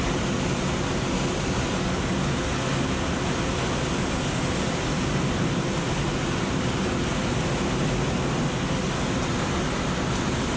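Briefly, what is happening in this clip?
Steady, loud rush of air around the cockpit of a Schweizer SGS 2-32 glider in flight.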